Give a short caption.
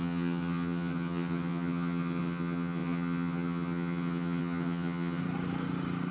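Small petrol engine of a portable hydraulic power pack running steadily at constant speed, a low even hum. It drives the hydraulic rerailing jacks set under the derailed wagon's wheels.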